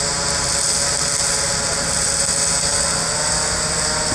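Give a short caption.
Aeryon SkyRanger quadcopter hovering, the steady buzz of its four rotors mixed with the hiss of heavy water spray from a fire hose falling over it like rain.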